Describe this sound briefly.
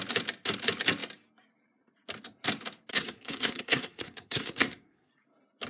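Manual typewriter typing: quick runs of sharp key and type-bar strikes against the platen, broken by short pauses.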